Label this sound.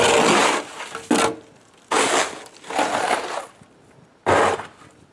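snow brush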